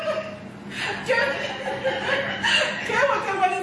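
A woman chuckling and laughing over talk in which no words can be made out.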